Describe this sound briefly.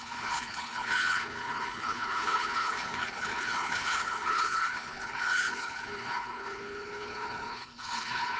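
Flex-shaft rotary grinder grinding down aluminum filler in the port of a cast-iron Oldsmobile 350 cylinder head, its whine wavering in pitch as the bit bites and eases off.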